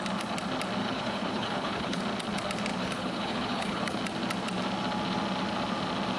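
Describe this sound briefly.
Bridgeport Series 1 vertical milling machine running, its 2 hp motor and variable-speed spindle head giving a steady mechanical hum.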